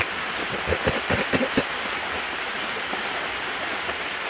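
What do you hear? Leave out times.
Steady rain falling on a camping tarp and the ground around it.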